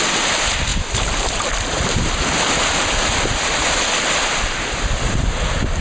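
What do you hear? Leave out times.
Small Lake Michigan waves washing up over the sand at the water's edge and running back, with wind rumbling on the microphone.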